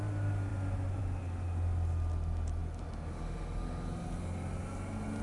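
Classic Mini's A-series engine running with a steady low note, heard from inside the cabin while the car is driven. A faint whine drops and then rises in pitch.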